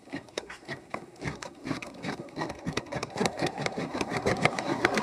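Bernina Aurora 440 QE sewing machine stitching out a machine-embroidery design, with its embroidery module moving the hoop. The needle strokes start slowly, then speed up and grow louder as the machine gets going.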